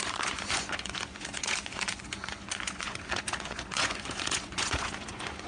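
Plastic bag of shredded mixed cheese crinkling in irregular crackles as it is shaken and squeezed to sprinkle the cheese out.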